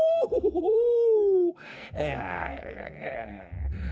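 A man's voice making a long ghostly 'wooo', rising and then slowly falling in pitch. It is followed, about two seconds in, by a chuckling laugh.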